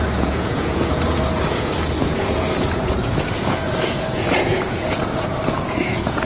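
Footsteps on wet, slushy pavement, with a faint steady hum underneath.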